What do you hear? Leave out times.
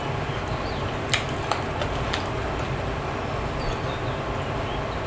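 Soft eating sounds as curry and rice are eaten by hand: a few scattered wet clicks and smacks from fingers working the rice and from chewing, over a steady low hum.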